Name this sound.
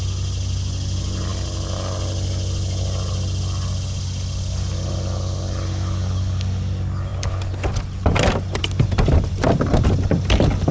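kayak gear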